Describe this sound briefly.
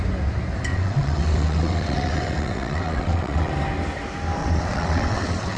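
A Bombardier Flexity 2 tram running past at close range, a dense low rumble.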